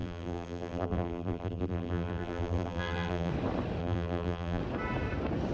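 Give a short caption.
Dense street traffic heard from a moving motorbike: scooter and car engines running with wind on the microphone, and several short horn toots scattered through.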